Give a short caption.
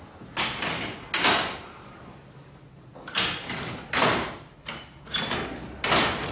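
Levers of a mechanical signal-box lever frame being pulled and pushed over, with about a dozen separate heavy metallic clunks and rattles as the catches and rods move.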